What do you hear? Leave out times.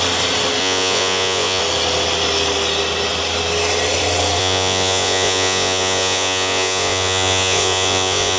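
Makita plunge track saw cutting walnut along its guide rail at a 10-degree bevel.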